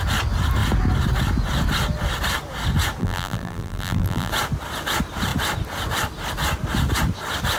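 A green tree branch being sawn through by hand with quick, even back-and-forth strokes, about three to four a second.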